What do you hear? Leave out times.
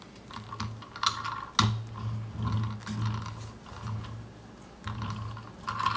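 Handling noises of a toy semi truck and trailer.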